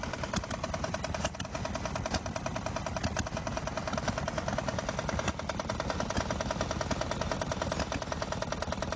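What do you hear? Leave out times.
Yanmar L35SS single-cylinder air-cooled diesel engine running steadily, with a rapid, even knock of firing strokes.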